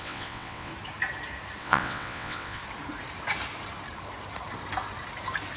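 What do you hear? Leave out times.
Used engine oil draining from a BMW M3's oil pan through the open drain-plug hole.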